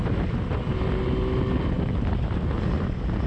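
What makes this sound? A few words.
motorcycle engine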